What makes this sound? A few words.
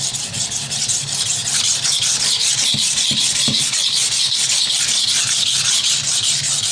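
knife sharpening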